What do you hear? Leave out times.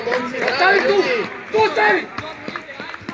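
Men shouting calls across an open football pitch in short bursts.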